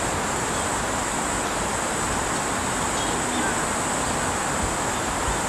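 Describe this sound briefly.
A steady, high, even chorus of autumn insects over a soft, even hiss.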